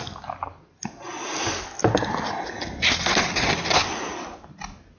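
Pages of an old book with yellowed paper being turned and handled, a soft paper rustling with two sharper page snaps partway through.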